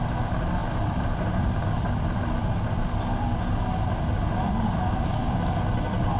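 Warehouse store ambience: a steady low rumble with a faint constant hum over it, and a light murmur of shoppers' voices.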